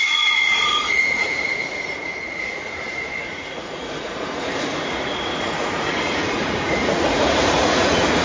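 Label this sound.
freight train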